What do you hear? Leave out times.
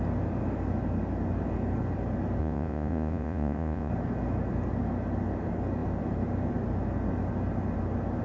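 Steady low mechanical hum with a few faint, higher steady tones above it, unchanging in level.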